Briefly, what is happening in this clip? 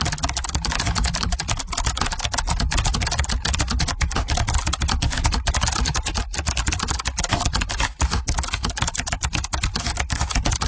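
Computer keyboard typing.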